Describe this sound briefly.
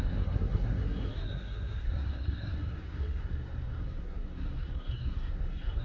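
City street ambience: a steady low rumble.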